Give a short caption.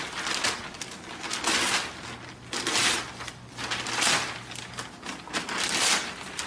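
Newspaper pages rustling and crumpling in repeated bursts as a golden retriever grabs and tugs at them with its mouth.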